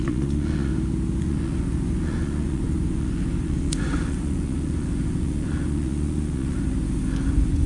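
Diesel burner firing a melting furnace: a steady rumble with a low hum. Faint scrapes at intervals and one sharp tick about halfway through as a steel rod prods the hot, under-roasted material.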